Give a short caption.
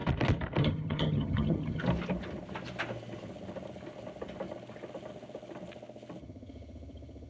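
Samsung top-loading washing machine spinning, heard from inside the drum.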